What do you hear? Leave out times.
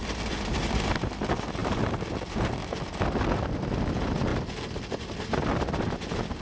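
1960 Cooper T53 Lowline single-seater's engine running at low revs as the car rolls slowly.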